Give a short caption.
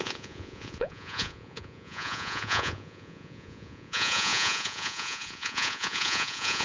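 Close handling noises: a busy run of clicks, clatter and crinkling of packaging.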